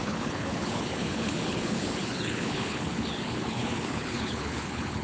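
A few faint, high, short chirps of small birds over a steady background hiss of outdoor noise.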